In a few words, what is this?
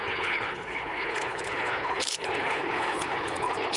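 jet aircraft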